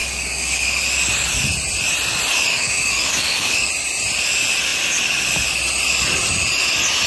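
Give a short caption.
Pressure-washer wand spraying a house-wash cleaning mix of about 1% onto the deck boards to soak them down.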